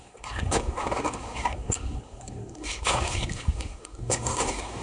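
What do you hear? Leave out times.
Shallow muddy water sloshing and splashing as hands scoop and pack wet mud against bamboo stakes.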